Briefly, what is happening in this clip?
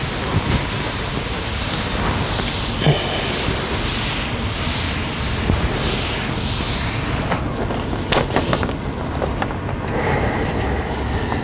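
Damp cloth wiped across a chalkboard in long rubbing strokes, a steady rushing swish.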